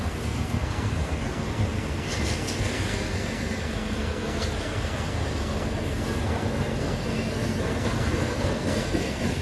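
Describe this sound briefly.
Norfolk Southern ET44AC locomotive horn sounding several blasts as the train nears.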